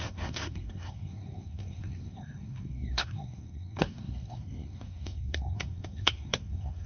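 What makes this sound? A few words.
knife on wood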